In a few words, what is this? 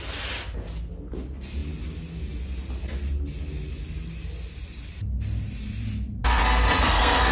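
heat gun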